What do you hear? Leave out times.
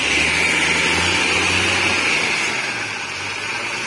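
Old truck engine running hard under load on a steep climb, giving off black exhaust smoke.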